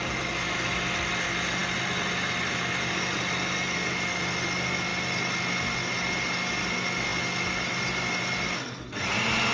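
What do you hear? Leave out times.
Countertop blender motor running, chopping chunks of banana, apple and orange into a smoothie.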